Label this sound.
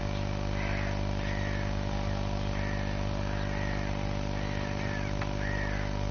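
hum and bird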